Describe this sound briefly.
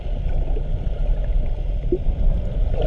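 Muffled underwater sound of sea water just below the surface, as picked up by a camera in a waterproof housing.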